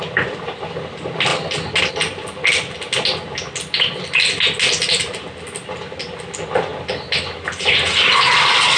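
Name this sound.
frying egg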